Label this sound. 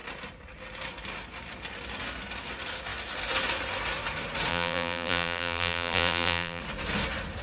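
floor jack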